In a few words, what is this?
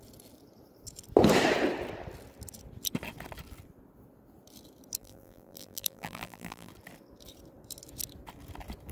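gunshot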